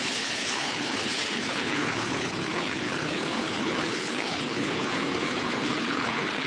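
A pack of dirt bike engines running hard together as a row of riders pulls away from a hare scramble start. The result is a dense, steady drone with single bikes rising and falling in pitch.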